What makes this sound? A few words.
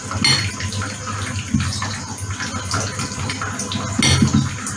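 knife on bowl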